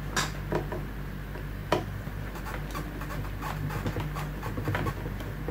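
Screwdriver backing out the screws on the back panel of a homemade hand-sanitiser dispenser: scattered light clicks and ticks, with sharper clicks about half a second and one and a half seconds in.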